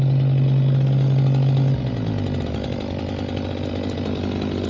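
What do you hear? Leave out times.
Stihl MS 500i two-stroke chainsaw running hard through a felling cut.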